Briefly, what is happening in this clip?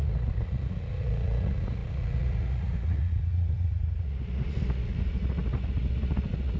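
A small Suzuki motorcycle's engine pulls away and runs along the road under way. Its pitch climbs as it revs up.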